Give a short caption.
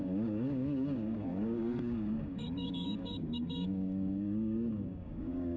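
Dirt bike engine under throttle on a hill climb, its revs rising and falling constantly.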